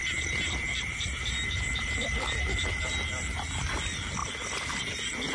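Frogs croaking in a chorus, with a steady high-pitched insect drone held underneath.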